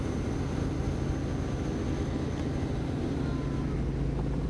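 Helicopter engine and rotor noise heard inside the cabin in flight: a loud, steady low drone with a hiss above it.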